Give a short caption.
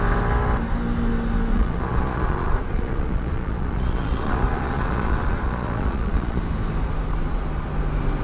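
Yamaha R15 V3's 155 cc single-cylinder engine heard from the rider's seat under hard acceleration, its pitch rising in several steps as it is taken up through the gears. Later it falls as the bike eases off.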